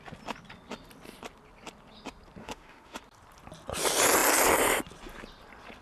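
Eating sounds from a bowl of ramyeon: a steady run of short smacks and clicks of chewing and chopsticks, with a loud rush of noise lasting about a second, four seconds in, that cuts off sharply.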